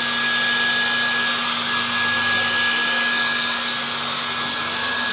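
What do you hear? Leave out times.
Hair dryer running steadily, a steady high whine over its blowing hiss.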